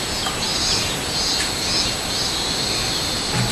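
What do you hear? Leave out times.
Robust cicadas (minmin-zemi) singing.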